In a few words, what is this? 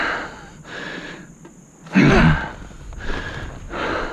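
breathing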